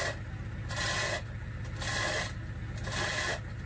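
Propeller shaft of a fishing boat being hauled into its stern tube in strokes: a rasping scrape about once a second, five times, over a steady engine hum.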